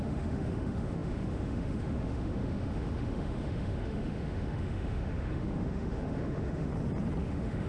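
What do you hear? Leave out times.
Helicopter in flight heard from its open doorway: loud, steady rotor and engine noise mixed with wind rush.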